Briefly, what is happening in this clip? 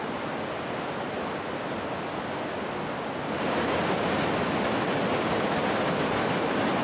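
Hedge Creek Falls pouring into its plunge pool, a steady rush of falling water running high with mountain snowmelt runoff.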